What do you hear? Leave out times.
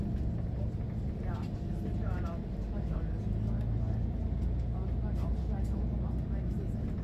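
Steady low rumble of a bus's engine and tyres on the road, heard from inside the passenger cabin, with faint voices of passengers in the background.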